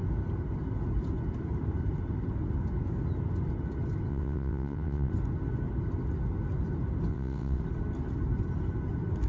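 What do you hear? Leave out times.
Steady low rumble in the cabin of a Boeing 737-800 taxiing after landing: its CFM56 engines at taxi power and the aircraft rolling along the taxiway, with a faint steady whine over it.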